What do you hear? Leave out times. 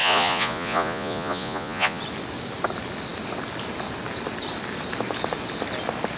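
Water splashing a few times alongside a small fishing boat.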